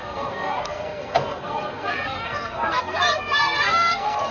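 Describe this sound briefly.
Spectators' voices: chatter and people calling out.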